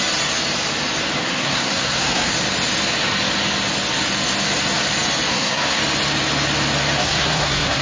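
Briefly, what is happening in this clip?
Homemade band sawmill running steadily while its blade cuts a large slab of suar wood, a continuous motor drone under the rasp of the saw.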